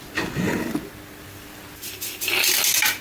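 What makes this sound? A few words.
sifter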